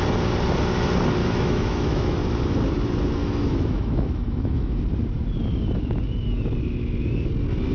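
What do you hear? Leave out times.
2022 Yamaha Ténéré 700's parallel-twin engine through an Arrow high exhaust, pulling hard under throttle with its pitch climbing and stepping through the gears.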